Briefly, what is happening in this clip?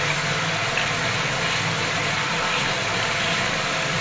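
Tap water gushing at full flow into a brimming tiled bathroom water tub, plunging into the surface and spilling over the rim: a steady rushing and splashing.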